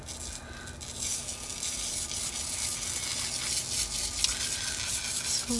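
Table salt poured from a cylindrical salt canister onto paper covered in glue lines: a faint, steady patter and hiss of falling grains.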